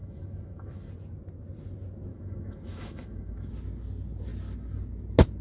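One sharp knock about five seconds in, over a steady low rumble, with a fainter click near the start.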